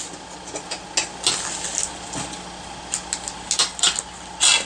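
Small plastic Shopkins blind basket being handled on a table: scattered light plastic clicks and taps, the sharpest a little over four and a half seconds in.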